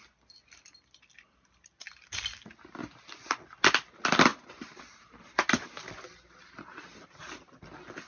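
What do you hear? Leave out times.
Cardboard shipping box handled and torn open by hand.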